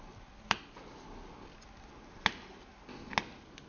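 A watchmaker's fine screwdriver and the small case-back screws of a steel watch case giving three sharp, light clicks, spaced roughly a second and a half and then a second apart, followed by a brief patter of smaller clicks near the end.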